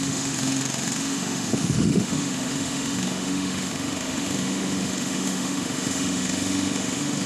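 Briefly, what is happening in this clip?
Walk-behind gas lawn mower engine running steadily as it is pushed across the grass.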